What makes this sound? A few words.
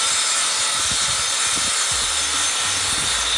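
circular saw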